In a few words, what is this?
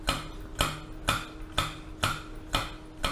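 blowtorch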